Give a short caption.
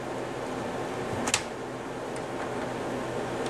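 Steady mechanical hum in a small room.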